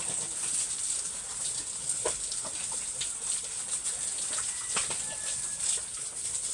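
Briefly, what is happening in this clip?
Domestic pigs moving about a wet pen, with scattered short grunts and splashy steps, over a steady high-pitched drone.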